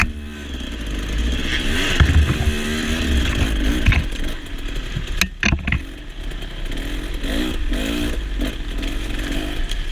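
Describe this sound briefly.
Dirt bike engines running through a trail ride, the nearest one rising and falling in pitch as it is revved and ridden over rough ground.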